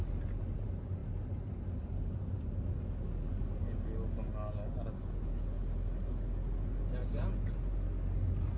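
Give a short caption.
Car travelling at road speed, heard from inside the cabin.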